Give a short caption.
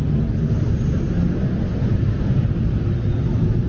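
Steady road traffic on a busy city street: vehicle engines running close by in a continuous low rumble.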